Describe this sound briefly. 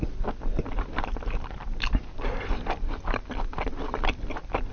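Close-miked chewing of crispy fried pork, a steady run of crisp, irregular crunches with a few louder mouth noises.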